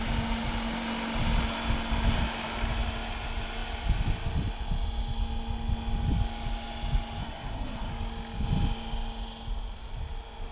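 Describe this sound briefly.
Electric Mikado Logo 700 RC helicopter spooling up.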